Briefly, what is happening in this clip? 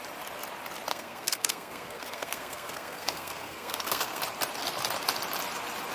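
Steady background noise of a busy public place, with scattered short clicks and taps throughout.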